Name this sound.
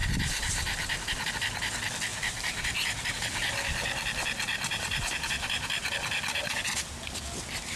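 dog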